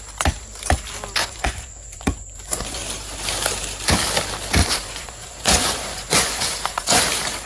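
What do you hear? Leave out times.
A heavy blade chopping into a felled log, cutting a notch.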